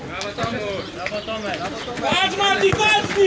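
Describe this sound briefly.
Players shouting to one another across an outdoor football pitch.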